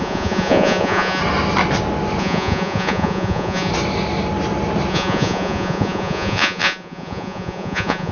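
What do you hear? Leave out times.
Kitchen things being handled on a tiled counter: a plastic food container set down, a glass jar and a spoon, giving scattered clicks and knocks.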